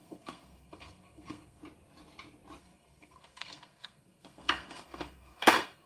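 Plastic clicks and rubbing as the front grille of a Wahoo KICKR Headwind fan is worked loose by hand, then two louder scraping clatters about four and a half and five and a half seconds in as the panel is pulled away.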